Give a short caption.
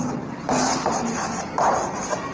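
Chalk writing on a chalkboard: an irregular string of sharp taps and short scratches as the letters are written.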